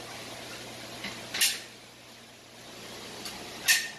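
Metal caulking gun laying a bead of black aquarium silicone: two short sharp clicks from the gun, one about one and a half seconds in and one near the end, over a steady low hum.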